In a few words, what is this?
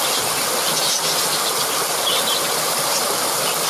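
waterfall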